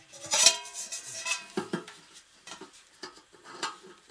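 Stainless steel tank of a cold fog generator clanking and ringing as its lid-mounted blower unit is handled on it: one loud ringing clank a little over half a second in, then several lighter knocks and rattles.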